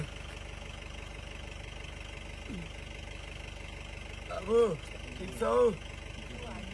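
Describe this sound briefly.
Steady mechanical hum like an idling engine, under people's voices that come at intervals.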